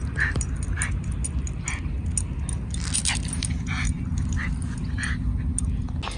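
Small dog's collar tags jingling in quick light clicks as it trots about, over a steady low background rumble, with short high notes repeating about once a second.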